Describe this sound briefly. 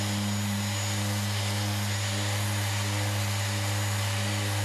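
Electric random orbital sander running steadily with a constant low hum, dry-sanding cured clear coat on a carbon-fibre roof with P500 Kovax abrasive to flatten it to an even matte before recoating.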